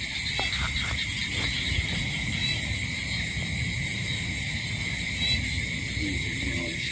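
Steady chorus of night insects, crickets, as a continuous high-pitched drone, with a few faint clicks about a second or two in.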